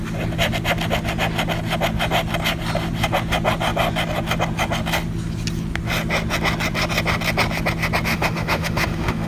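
Metal scratcher tool scraping the coating off a scratch-off lottery ticket in quick, repeated strokes, with a short pause about four and a half seconds in.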